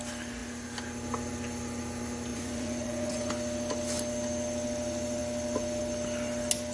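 Steady electrical hum with several even tones, and a few faint clicks and taps of metal parts being handled, scattered through it.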